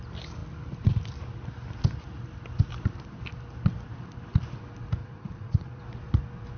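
Soccer ball being juggled: about a dozen hollow thumps as it is kicked and kneed, at an uneven pace of roughly one every half second or so. The first two touches are the loudest.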